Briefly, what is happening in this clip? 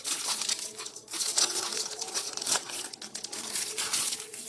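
Clear plastic wrapper on a stack of trading cards crinkling as it is peeled and pulled off, with a few sharper crackles.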